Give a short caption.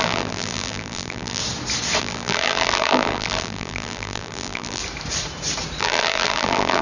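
Gloved hands rubbing a honey Dijon and bourbon mustard base over a raw pork butt: soft wet rubbing and glove rustle in a few separate swipes.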